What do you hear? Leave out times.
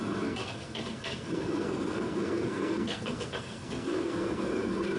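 Wok being shaken and tossed over a wok burner: a rough, rattling grind of the pan against the burner ring, with the ladle clanking against the wok a few times.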